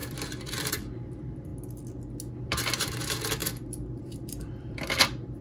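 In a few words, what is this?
coins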